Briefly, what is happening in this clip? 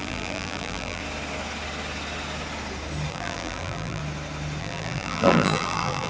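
A steady low hum, like a motor running.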